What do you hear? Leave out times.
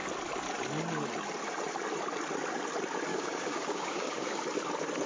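Water rushing steadily over the expanded-metal riffles of a gold-panning sluice box.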